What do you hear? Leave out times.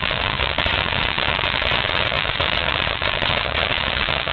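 A 200-gram 'Reflection' firework fountain burning.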